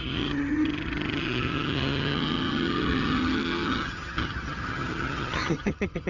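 Yamaha DT 180's single-cylinder two-stroke engine accelerating, its pitch rising steadily for about four seconds, then dropping as the throttle comes off. A moment of uneven, choppy revs follows before it settles into a steady run.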